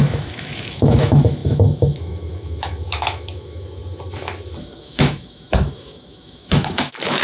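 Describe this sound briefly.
Plastic cling wrap crinkling as it is peeled off a bowl.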